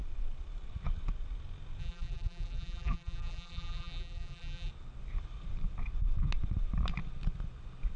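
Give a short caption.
Wind buffeting the microphone in an uneven low rumble, with scattered knocks from the handheld camera being carried and moved.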